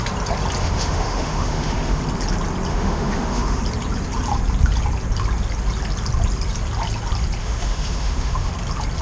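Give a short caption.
Small rock waterfall trickling steadily into a garden pond.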